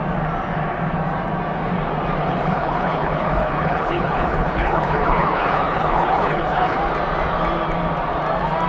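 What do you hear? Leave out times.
Stadium game sound of a college football game.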